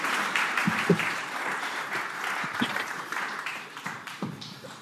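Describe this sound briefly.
Congregation applauding, many hands clapping together.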